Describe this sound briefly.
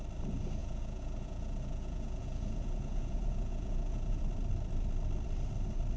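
A vehicle's engine running steadily while on the move, with a held hum and a strong low rumble.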